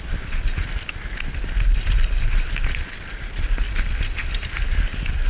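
Diamondback Recoil 29er mountain bike being ridden over a bumpy grass-and-dirt trail: wind buffeting the camera microphone in a steady low rumble, with tyre noise and scattered clicks and rattles from the bike over the bumps.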